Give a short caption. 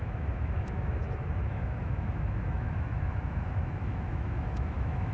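Boeing 737-800's twin turbofan engines at takeoff power through the takeoff roll and lift-off: a loud, steady deep rumble.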